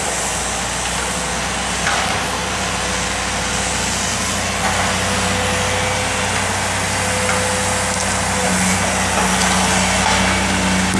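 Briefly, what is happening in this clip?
Steady low drone of a heavy vehicle engine, swelling a little now and then, with a few sharp thumps of a soccer ball being kicked.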